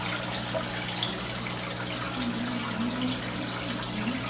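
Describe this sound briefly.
Aquarium filter running: a steady sound of moving water over a constant low electrical hum.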